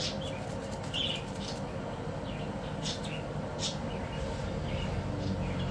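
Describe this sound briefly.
Small birds chirping in short calls over a steady low hum.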